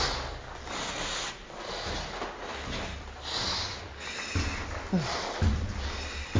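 Heavy, rasping breathing through the valves of an altitude-training mask, hard breaths about once a second from a man worn out by weighted stair climbing, with a few short moans in the second half.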